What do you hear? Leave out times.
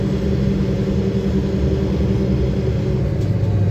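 Interior of a 2009 Nova Bus city bus under way: the engine drones low with road rumble, its pitch rising and falling several times as the bus speeds up and slows.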